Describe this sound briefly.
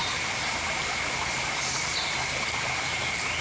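Shallow creek trickling steadily over stones, over two steady high-pitched tones.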